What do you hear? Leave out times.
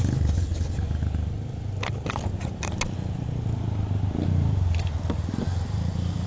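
Traffic passing on a wet road: cars go by with a hiss of tyres, over a steady low rumble.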